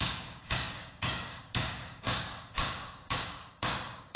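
Hammer blows on a metal drift driving a press-fit wrist pin out of a Dodge 4.7L V8 piston and connecting rod: nine steady strikes about two a second, each with a short metallic ring.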